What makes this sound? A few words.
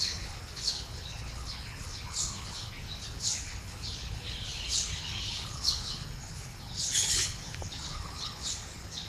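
cat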